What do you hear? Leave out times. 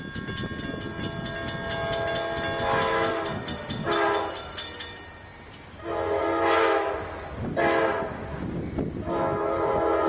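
Amtrak passenger train led by GE P42DC locomotives sounding its horn in a series of blasts for a grade crossing.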